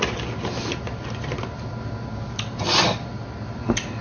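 Close-up eating mouth sounds: a few short wet smacks in the first second, a louder slurp about three seconds in, and a sharp click near the end.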